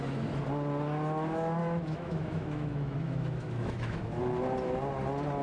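Rally car's engine heard from inside the cabin, revving up hard under acceleration, dropping in pitch about two seconds in, then climbing again toward the end.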